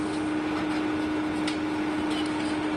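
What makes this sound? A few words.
garbage truck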